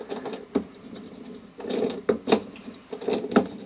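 Plastic lawnmower drive wheel being pushed onto its axle and turned by hand, with a few sharp clicks and short rattles of plastic parts.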